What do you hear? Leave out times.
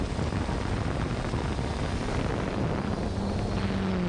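3DR Solo quadcopter's electric motors and propellers humming steadily in flight, recorded from the drone's own camera.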